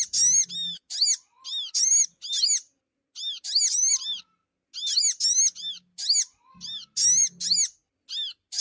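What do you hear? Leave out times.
Bird-lure recording of sogon (sunbird) calls.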